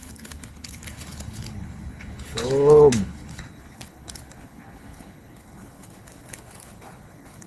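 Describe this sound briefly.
Charred banana-leaf parcel being untied by hand: a scatter of small clicks and crinkles as the leaves and the tie are pulled.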